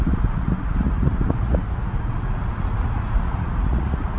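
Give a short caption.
Wind blowing across a microphone outdoors: a steady low rushing noise with no clear pitch.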